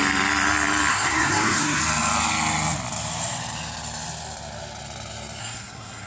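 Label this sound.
paramotor engine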